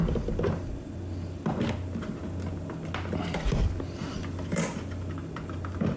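Scattered plastic clicks, knocks and rustles as a Yeti Link expansion module is handled, plugged into its connector and pushed into the expansion bay of a Goal Zero Yeti 1000 power station's hard plastic case. A few sharper knocks stand out near the middle, over a low steady hum.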